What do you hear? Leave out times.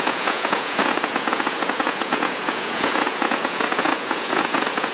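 Loud, dense fireworks and firecrackers going off without pause: a rapid, continuous crackle of bangs and pops.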